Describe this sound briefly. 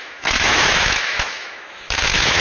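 A lit firework fuse hissing.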